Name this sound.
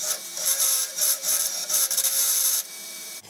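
wood lathe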